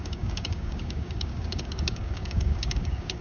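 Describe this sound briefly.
Riding noise of an electric bike rolling along a paved trail: a steady low rumble of tyres and wind on the microphone, with many small rattling clicks from the bike.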